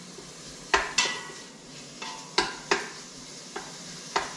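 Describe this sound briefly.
Chopped raw bacon sizzling as it renders its fat in an Instant Pot on the sauté setting, with a wooden spoon knocking and scraping against the pot as it is stirred.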